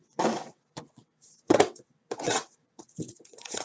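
Hands handling trading cards and a wrapped hobby pack on a tabletop: three short knocks and rustles, then quicker light crinkling of the pack wrapper near the end.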